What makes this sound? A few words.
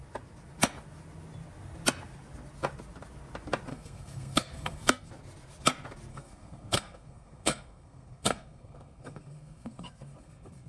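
hand tool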